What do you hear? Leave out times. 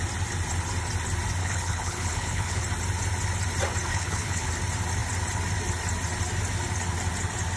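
A 1969 Ford F250's V8 engine idling steadily while its Edelbrock four-barrel carburettor is being adjusted at the idle and choke.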